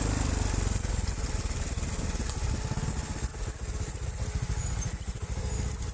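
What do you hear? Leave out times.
Trials motorcycle riding down a rough, rocky trail, its engine running low and picking up in uneven bursts over a heavy rumble of the ride on a helmet-mounted camera. Thin, high squeals come and go throughout.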